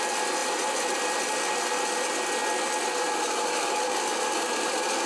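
Hot-air popcorn popper running, its fan and heater blowing with a steady, even whoosh and a faint motor whine.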